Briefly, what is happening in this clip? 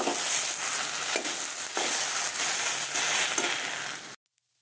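Food sizzling in hot oil in a pan while it is stirred.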